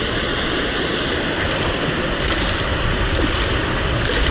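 Steady rush of water pouring over a shallow, rocky creek spillway.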